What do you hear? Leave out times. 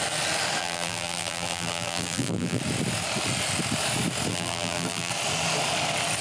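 Electric sheep-shearing handpiece on a flexible drive running steadily, its comb and cutter clipping through a sheep's fleece.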